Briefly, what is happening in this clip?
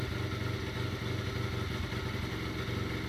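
Small single-cylinder four-stroke 150 YX dirt bike engine running steadily.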